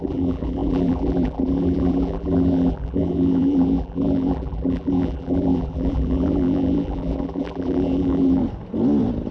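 Beta enduro motorcycle engine ridden over rock, revving up and down in repeated short bursts of throttle, about one to two swells a second.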